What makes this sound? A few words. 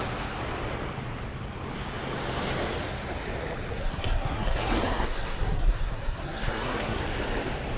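waves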